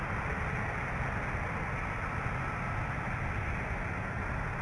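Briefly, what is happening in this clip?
KC-135 Stratotanker jet engines running at taxi power as the tankers roll past in a line. The sound is a steady, dense rush of noise with a heavy low end and a faint thin whine above it.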